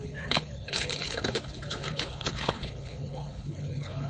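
Small sharp clicks and taps from fingers handling a pair of earrings: one click about half a second in, then a quick cluster of clicks over the next two seconds, with a steady low hum throughout.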